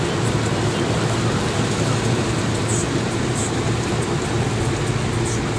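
Automatic car wash heard from inside the car's cabin: rotating brushes and water spray working over the body and windshield make a steady rumbling wash of noise, with a few brief high hisses of spray.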